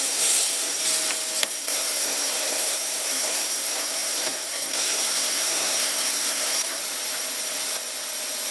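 Shop vacuum running with a steady whine while its crevice nozzle cleans dust from the drawer runners inside a wooden chest-of-drawers carcass. The tone shifts slightly a few times.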